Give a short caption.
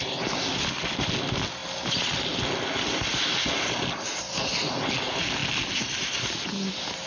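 Vacuum cleaner with a crevice tool sucking up a pile of dirt and grit from cardboard: steady rushing suction, full of rattling clicks as grit and small debris are pulled up the hose.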